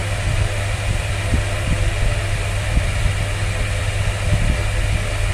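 Steady low hum with an even hiss of room background noise, like a fan or air conditioner running, with a few faint soft knocks.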